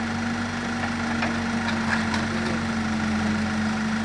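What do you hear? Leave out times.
New Holland backhoe loader's diesel engine running steadily while the backhoe arm digs, its pitch rising and dipping slightly as the hydraulics take load.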